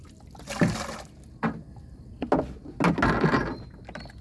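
Several irregular splashes and knocks in shallow water, roughly a second apart, the loudest near the end.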